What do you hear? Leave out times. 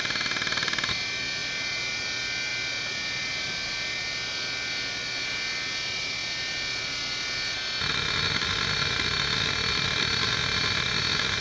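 Conner Peripherals CFS850A 850MB 3.5-inch hard drive running at 3600 rpm with a steady high-pitched whine.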